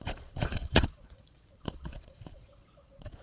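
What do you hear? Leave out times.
Sumatran dholes knocking, scraping and rustling against a camera trap as they push it around.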